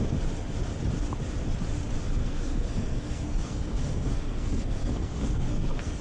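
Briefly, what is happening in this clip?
Steady wind buffeting the microphone of a camera carried on a moving bicycle, heavy in the low end.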